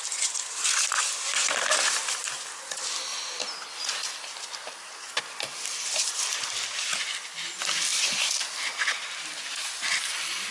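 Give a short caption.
Sharp metal clicks and scrapes from a screwdriver and pliers working on the metal band clamp of a CV joint's rubber boot on a driveshaft, as the clamp is pried and gripped off.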